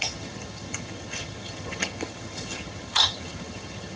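Small clicks from handling an infant car seat's harness and clips: a few faint ones, then a single sharp click about three seconds in, over a steady low hum.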